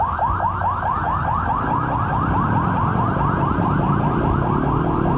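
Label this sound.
traffic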